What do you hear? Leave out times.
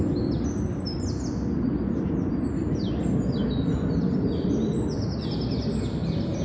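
Several songbirds singing in a dense chorus of repeated chirps and trills over a steady low background rumble.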